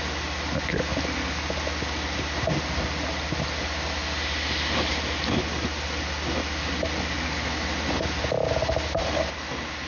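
Steady low electrical hum on the control-room audio feed, with scattered faint clicks and knocks. A quick cluster of knocks comes near the end.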